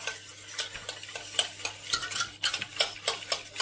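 Wire whisk stirring egg yolks in a cold saucepan, its wires tapping and scraping the pan about four times a second.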